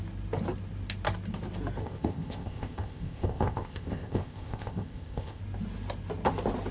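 Paper and plastic packaging rustling and crinkling as an instruction sheet and a parts packet are handled, with scattered light clicks and taps, over a steady low hum.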